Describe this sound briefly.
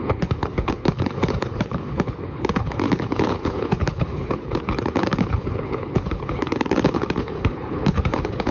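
Fireworks display: many shells and ground effects going off in a dense, unbroken barrage of bangs and crackling, with no pause.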